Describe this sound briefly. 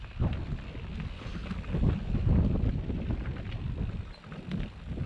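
Wind buffeting the microphone of a mountain bike rolling down an enduro trail, with sharp knocks and rattles from the bike over rough ground now and then.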